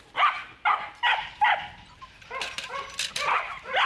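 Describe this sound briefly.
A puppy yapping and barking over and over during tug-of-war play with a cloth.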